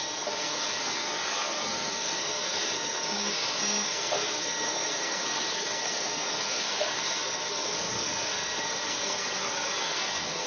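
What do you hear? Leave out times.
Steady whir and hiss of running plastics-factory machinery.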